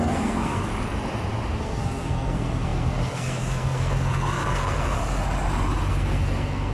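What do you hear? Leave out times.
Cars and vans passing one after another on a wet road, tyres hissing through the water over a low engine rumble. Each pass swells and fades, four in all.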